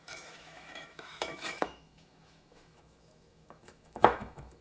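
Spatula scraping under a pizza as it slides off a cast iron skillet onto a wooden board, ending in a sharp clink about two seconds in. A little after four seconds, a long knife presses down through the crust and hits the board with one loud sharp knock.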